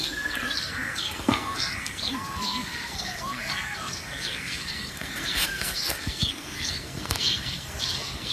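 Several birds chirping and calling, short high chirps repeated over and over with some gliding lower notes, faint throughout. A few sharp knocks cut in, the loudest about one and a half seconds in.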